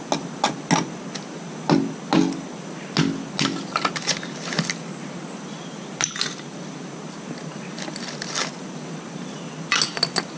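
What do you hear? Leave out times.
Sharp, irregular knocks and clinks of hand work on an old clay drain gully in a pit.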